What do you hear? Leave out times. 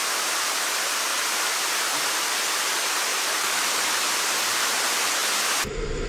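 Running, splashing water in salmon-farm tanks: a steady rush that changes abruptly several times.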